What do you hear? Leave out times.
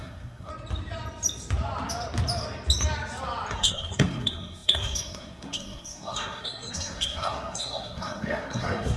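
Live basketball game in a gym: the ball bouncing on the hardwood court with short sneaker squeaks. Players' and spectators' voices run underneath, echoing in the large hall.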